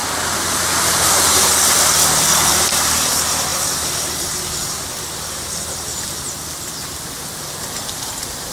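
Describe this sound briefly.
A vehicle passing by.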